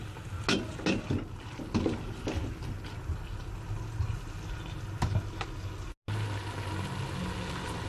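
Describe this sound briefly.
Chayote strips and ground pork frying in tomato sauce in a metal pan, with a steady sizzle.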